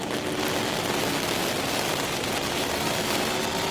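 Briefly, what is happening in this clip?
Aprilia RSV4 R's V4 engine at full throttle.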